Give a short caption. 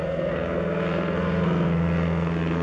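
A small single-engine bush plane's piston engine and propeller droning as it flies low past, the pitch of its drone bending as it goes by. After a sudden break the same kind of engine is heard from inside the cabin, running steadily on the approach to land.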